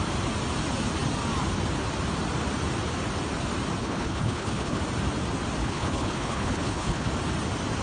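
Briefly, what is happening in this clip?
Muddy floodwater surging and churning past a riverbank: a steady, unbroken rushing noise.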